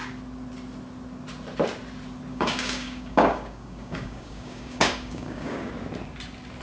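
A series of sharp knocks and thuds, about six spread over several seconds, from someone moving about a small room and handling things, over a steady low hum.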